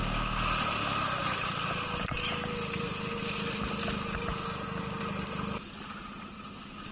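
Small outboard motor running steadily at low revs, with a few light knocks. The engine sound stops abruptly about five and a half seconds in, leaving a quieter steady rush of water and wind.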